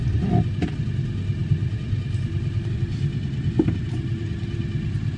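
Boat motor idling steadily, with a few light clicks and knocks.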